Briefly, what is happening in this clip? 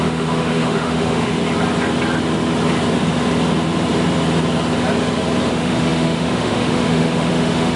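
Cessna's piston engine and propeller droning steadily on approach, heard from inside the cabin.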